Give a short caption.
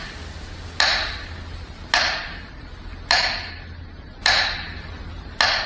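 Slow, even ticking.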